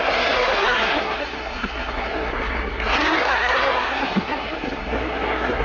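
Sea waves washing onto a shore, swelling and falling back about three times over a low steady rumble, fading in out of silence at the start.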